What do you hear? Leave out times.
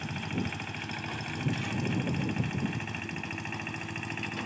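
Diesel engine of a small self-propelled wheat reaper running steadily as it cuts the crop.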